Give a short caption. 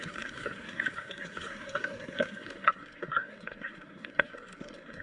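Scuba diver breathing through a regulator underwater.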